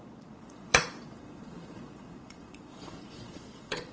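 A metal fork clinking against a ceramic plate while twirling pasta: one sharp clink about a second in, a couple of faint ticks, and another clink near the end.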